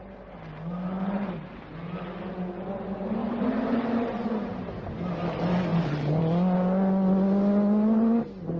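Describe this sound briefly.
Lancia Delta S4's turbocharged and supercharged four-cylinder rally engine at full throttle, the pitch climbing and dropping again and again as it is driven hard through the gears.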